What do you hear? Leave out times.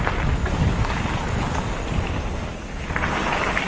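Wind buffeting the microphone of a camera on a moving mountain bike, a steady low rumble, with crackly tyre noise from the dirt trail.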